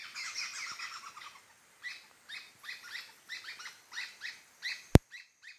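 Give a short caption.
Birds calling.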